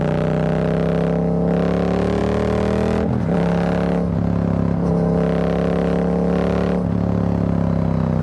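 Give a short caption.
Yamaha XSR700's 689 cc parallel-twin engine through an Akrapovic carbon full exhaust with the dB killer removed, heard on the move at road speed.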